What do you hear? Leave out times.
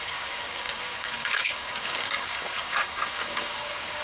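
Scattered clicks and a few short, high chirping squeaks over a faint steady hum.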